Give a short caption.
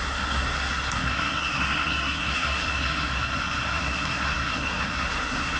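Locatelli Grill 830 mobile crane's engine running steadily under load.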